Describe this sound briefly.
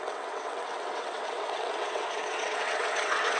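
Gauge 1 live-steam model steam locomotive hauling a train of coaches along the rails, a steady running sound that grows louder as the train approaches.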